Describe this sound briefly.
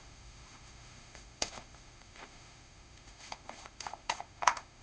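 Plastic clicks and taps from a round plastic cosmetic pot being handled and its screw-on lid opened.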